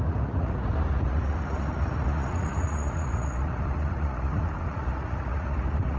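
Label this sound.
freight train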